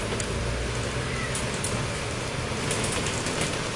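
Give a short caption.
Dennis Trident double-decker bus heard from the upper deck. Its rear-mounted diesel engine hums at idle.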